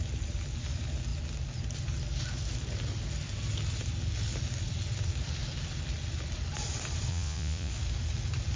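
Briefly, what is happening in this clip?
Pork intestines sizzling on a wire grill over charcoal, with a steady low rumble underneath.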